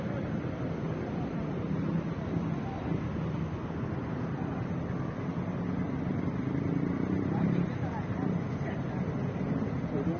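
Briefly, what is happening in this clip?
Steady road noise of idling engines and traffic, with several people talking in the background over it.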